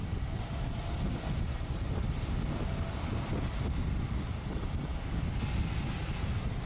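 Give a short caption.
Wind buffeting the microphone on a moving motorbike, with the bike's engine running and other traffic around it.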